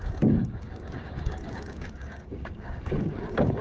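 Spinning reel being cranked steadily, its gears whirring and clicking as line is wound in with a bass on the hook. Two brief louder swishes cut in, about half a second in and near the end.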